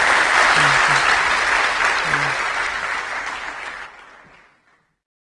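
Audience applauding in a lecture hall, a dense steady clapping that dies away about four seconds in.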